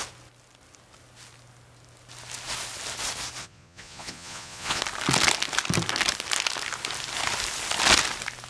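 A short click, then from about two and a half seconds in the crinkling rustle of a disposable protective coverall as its wearer moves, in uneven swells up to the end.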